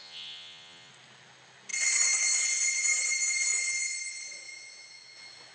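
A small high-pitched bell struck once about one and a half seconds in, ringing on with several clear tones and slowly fading away.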